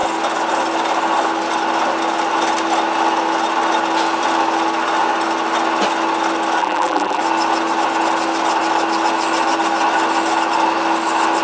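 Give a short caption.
Lathe running with a fine hand file rasping against the spinning metal pulley in quick, evenly repeated strokes. The file is knocking the cusps off the turned grooves of the crown until the layout blue just disappears, bringing the surface to size.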